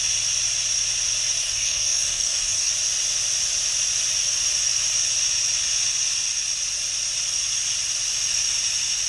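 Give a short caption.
Air hissing steadily out of a Toyota FJ Cruiser's rear tire through a screw-on tire deflator with the valve core removed, airing the tire down from about 33 psi toward 12 psi.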